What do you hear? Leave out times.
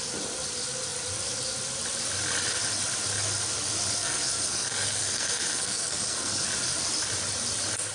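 Pedal-powered bicycle on a trainer stand driving a generator.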